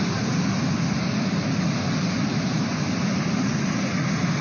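Muddy flash-flood water rushing fast, a steady loud noise of flowing water.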